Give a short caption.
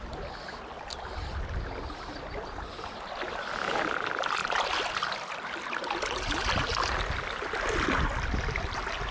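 Shallow stream water splashing and sloshing as hands work in it, with several louder splashes.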